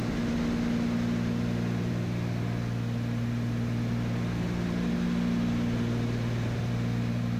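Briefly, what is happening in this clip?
Cabin drone of a Cessna 310's twin piston engines and propellers at cruise power, a steady low hum over rushing air noise.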